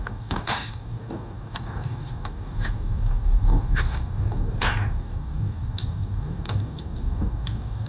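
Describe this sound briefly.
Small plastic cosmetic containers handled and opened.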